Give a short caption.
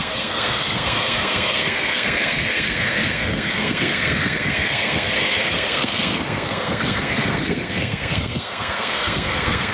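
Coast Guard HH-60J Jayhawk helicopter running on the ground, its twin turboshaft engines and rotors making a steady, loud noise.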